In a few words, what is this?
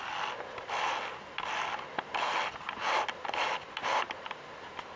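handling noise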